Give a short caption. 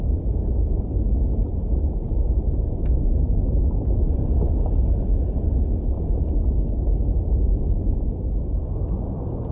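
Underwater sound picked up by a dive camera.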